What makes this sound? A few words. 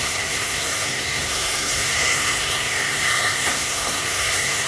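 hair clippers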